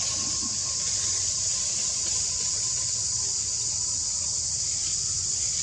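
Steady high-pitched drone of a cicada chorus in the forest, unchanging throughout, with a fainter thin whine lower in pitch that fades out near the end.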